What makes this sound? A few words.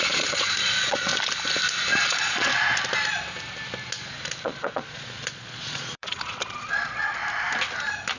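chicken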